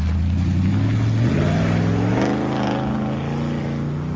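Pickup truck engine running under throttle as the truck pulls away through mud; its pitch climbs about one and a half seconds in, then holds steady.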